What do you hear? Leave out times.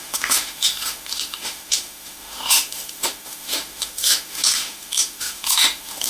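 Close-miked chewing of thin fried potato chips (alur chips) with mouthfuls of rice, a run of irregular crisp crunches.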